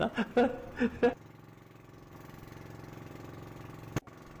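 Motorised outrigger boat's engine running steadily underway, a low, even drone with a fine regular beat. A sharp click about four seconds in.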